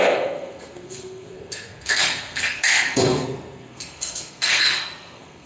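A handful of sharp knocks and clinks as small metal paint tins and a lid are handled, set down on the floor and knocked against a plastic paint bucket.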